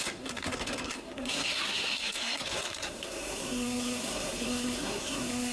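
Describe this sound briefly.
Videocassette recorder's tape mechanism taking in a cassette.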